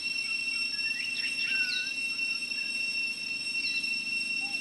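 Steady high-pitched insect drone, unbroken, with scattered short chirps and squeaks gliding up and down over it.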